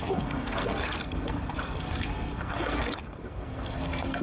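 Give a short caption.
Water lapping and splashing around a fishing kayak on the sea, with scattered knocks and clicks.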